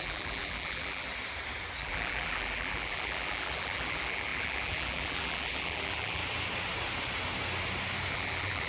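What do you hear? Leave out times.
Street traffic on a snowy road: a steady hiss of vehicles and tyres.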